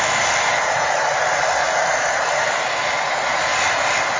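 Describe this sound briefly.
Hot Shot Tools hair dryer blowing on its low-speed, low-heat setting.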